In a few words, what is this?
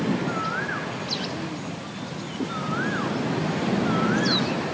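bird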